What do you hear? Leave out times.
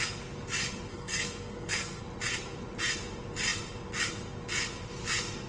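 Carrot being turned by hand against the blade of a stainless steel handheld spiral slicer.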